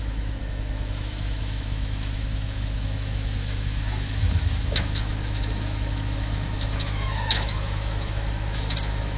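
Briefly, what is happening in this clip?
Cat 304 mini excavator's diesel engine running steadily.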